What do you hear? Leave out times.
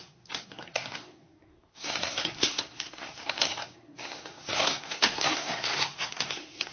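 White padded paper mailer being handled and torn open.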